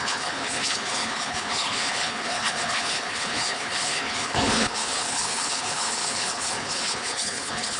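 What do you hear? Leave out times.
Shop vacuum running steadily through a thin homemade nozzle (a garden hose connector with a quarter-inch hose), sucking sawdust out of a bandsaw's wheel housing, with scattered crackles of debris going up the hose.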